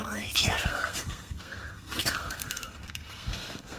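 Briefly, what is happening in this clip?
A person's voice close to a phone's microphone, making low sounds without clear words, mixed with rustling and frequent clicks from the phone being handled.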